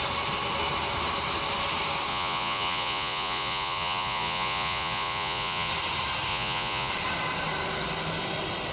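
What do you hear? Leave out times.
Jet engines of an Air Serbia Airbus A319 running at low thrust as the airliner rolls slowly along the runway close by.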